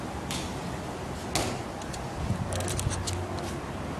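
A football kicked on a tiled floor: one sharp thud about one and a half seconds in, then a quick run of light knocks and rattles near the end.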